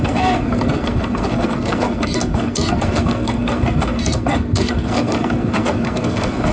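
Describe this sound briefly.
Cricut cutting machine running a cut: its carriage motors whir and whine in shifting spurts.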